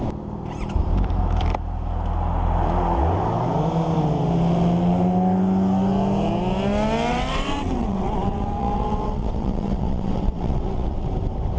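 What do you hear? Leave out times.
Suzuki GSX-S750's inline-four engine running at road speed under heavy wind rush on the microphone.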